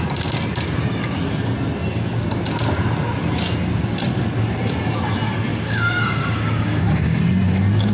Cl., El Rosal, Cundinamarca, Colombia - Park Barrio Bolonia
In this environment you can hear a park located in a middle-class neighborhood of the western savannah of Bogotá, in the municipality of El Rosal, we hear in this location people coughing, cars speeding, whistles, swings, screams, people talking, a person jogging, dogs barking, car alarms, snapping hands, laughter, children.
Región Andina, Colombia, 3 May